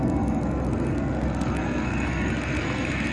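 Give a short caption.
Loud, steady engine rumble with a high whine that climbs slowly in pitch.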